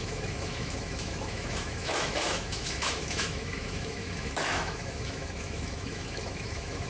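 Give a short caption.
Steady trickle of water circulating in a home aquarium.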